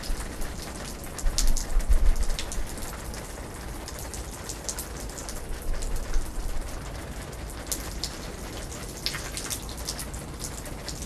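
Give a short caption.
Light rain: scattered individual raindrops ticking on nearby surfaces over a faint hiss of rain.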